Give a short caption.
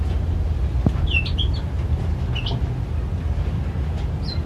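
Small songbirds in an aviary giving a few short, high chirps.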